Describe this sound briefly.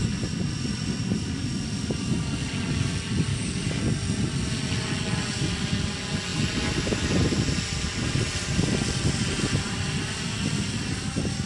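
Radio-controlled model helicopter flying: a steady rotor and motor sound.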